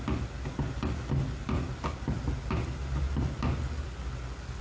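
Silicone spatula knocking and scraping against the sides of a metal pot while stirring rice in water: a quick, irregular series of sharp taps through the first three and a half seconds, then quieter.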